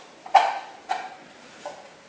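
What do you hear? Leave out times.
Pressed-steel A-post repair panel sections clinking and knocking together as they are handled and fitted. There are about eight irregular metallic knocks with short ringing.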